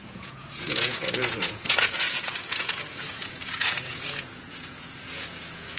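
Wrapping paper crinkling and rustling in repeated bursts as a lavash dürüm is rolled up in it by hand.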